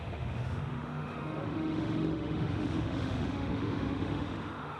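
A motor vehicle passing by: a steady engine and road hum that swells to its loudest about halfway through and then fades.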